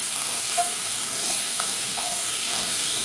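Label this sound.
frying pan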